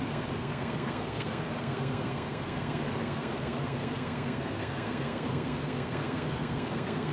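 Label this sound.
river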